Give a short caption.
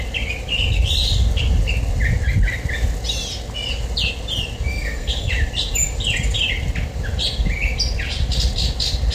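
Several songbirds chirping and trilling in woodland, short calls overlapping all the way through, over a low rumble that comes and goes.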